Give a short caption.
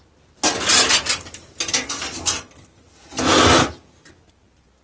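Hands working inside a metal desktop PC case and handling its wiring: irregular clicks, taps and light knocks.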